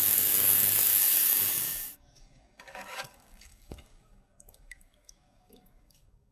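Ultrasonic cleaning bath running with a loud, even hiss as it cleans a metal watch bracelet in its basket. The hiss cuts off suddenly about one and a half seconds in, leaving only faint small drips and ticks.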